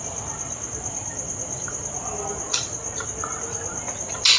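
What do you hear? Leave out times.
Eating sounds.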